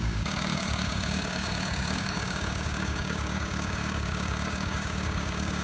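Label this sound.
motorcycle engine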